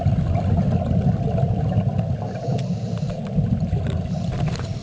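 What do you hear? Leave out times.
Underwater sound of a scuba diver breathing through a regulator.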